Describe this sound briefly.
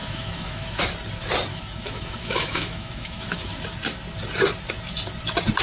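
Packing tape on a cardboard shipping tube being slit with a small handheld cutter.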